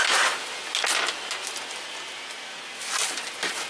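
Hands firming loose, chunky orchid potting mix around a small plant in a thin clear plastic pot: a brief rustle, a couple of sharp clicks about a second in, then faint crackling and rustling.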